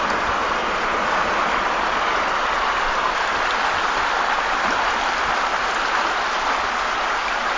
River Dart, Colston Rd, Buckfastleogh, Devon, UK - Landscape01 RiverDart SteamTrain
recorded under the steam railway bridge on the River Dart, Colston Rd, Buckfastleigh